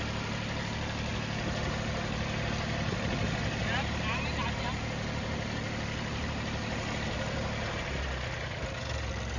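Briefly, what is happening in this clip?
Mitsubishi four-cylinder engine of an old Japanese air-blast orchard sprayer starting.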